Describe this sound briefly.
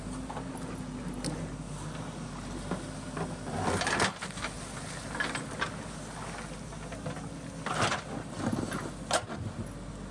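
JCB backhoe loader's diesel engine running steadily under load while the backhoe bucket digs through river stones and gravel, with repeated knocks and scrapes of rock against the steel bucket.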